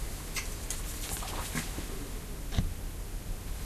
scissors cutting paper
cutting, paper, scissors